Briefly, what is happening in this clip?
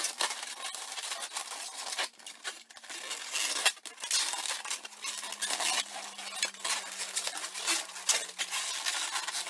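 Inflated 260Q latex modelling balloons being twisted and squeezed by hand: a continuous dense rubbing and squeaking of the rubber, full of small crackles and ticks.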